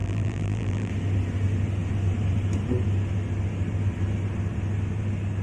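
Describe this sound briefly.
Steady low drone of a Hino RK8 bus under way, heard from inside the passenger cabin: engine hum and road noise with no sharp events.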